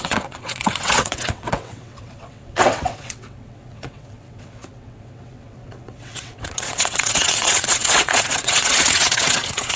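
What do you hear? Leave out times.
Cardboard hanger box being opened and the cellophane wrapper around a stack of trading cards crinkling and tearing as it is pulled open by hand. It comes in several rustling spells with quiet gaps between.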